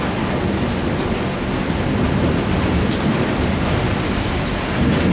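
Thunder rumbling over steady rain, swelling louder about four and a half seconds in.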